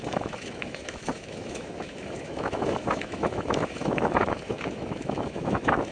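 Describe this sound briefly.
Mountain bike rolling over a rocky dirt trail: tyres crunching and the bike rattling and knocking over rocks, with wind on the microphone.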